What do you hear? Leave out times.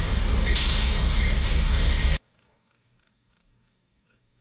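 Amtrak GE P42DC diesel locomotive and its passenger train running past at close range, with a bell ringing steadily and two bursts of hiss.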